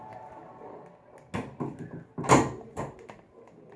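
A door being handled: a few knocks and clicks, the loudest a single thump about two and a half seconds in.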